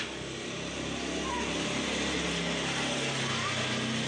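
A motor vehicle passing by: a low engine hum that grows louder to a peak a little past midway, then eases off slightly.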